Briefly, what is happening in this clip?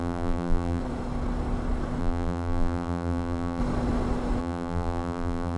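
Yamaha motorcycle engine running steadily at road speed, with wind rushing over the microphone.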